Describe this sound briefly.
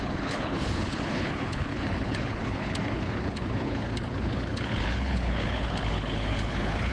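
Steady city road traffic: cars and buses passing.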